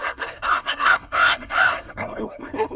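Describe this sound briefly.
Gibbon calling.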